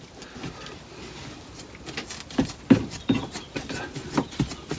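Scissors cutting through carpet underlay: after a faint start, a run of irregular short snipping crunches begins about two seconds in.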